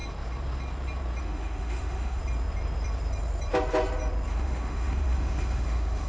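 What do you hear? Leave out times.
Union Pacific diesel locomotives passing close by, their engines making a heavy, steady low rumble.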